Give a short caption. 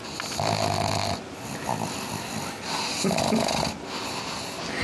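A black pug breathing noisily through its short, flat nose: a string of rough breaths.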